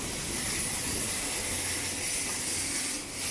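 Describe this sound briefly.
A vehicle passes by.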